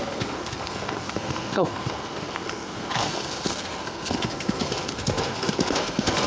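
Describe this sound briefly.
Horse hooves on sand.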